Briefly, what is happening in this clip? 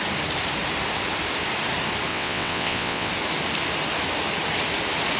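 Heavy downpour: a steady, dense hiss of rain pouring onto pavement and parked cars.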